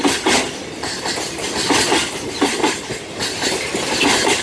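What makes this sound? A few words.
freight train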